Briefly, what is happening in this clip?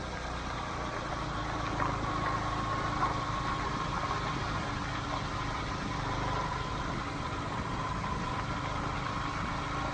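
A motor vehicle's engine running steadily, with a steady low hum and faint whine-like tones above it.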